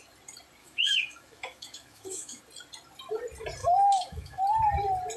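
A bird chirping, then giving several short arching calls in the second half, with a few soft low thuds.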